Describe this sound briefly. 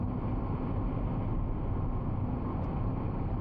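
Steady in-cabin road noise of a car cruising at motorway speed: tyre rumble and engine drone with a faint steady hum, picked up by a dashboard camera's built-in microphone.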